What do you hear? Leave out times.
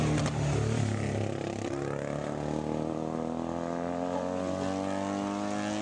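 Classic racing sidecar outfits' engines at full throttle.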